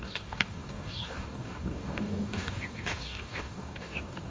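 Young white chickens chirping and cheeping, short high calls scattered through, with a sharp click about half a second in.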